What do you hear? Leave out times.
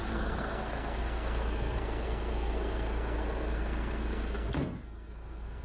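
Volkswagen CC's engine idling steadily, heard loudly while the hood is up.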